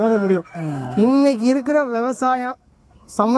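A large flock of UP-cross country chickens clucking, with a rooster crowing. The sound cuts off about two and a half seconds in.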